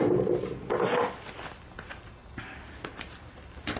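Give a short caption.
Knapping a stone point's edge by hand: an irregular string of sharp clicks and short scrapes as a small pointed flaker is pressed against the edge and little flakes snap off.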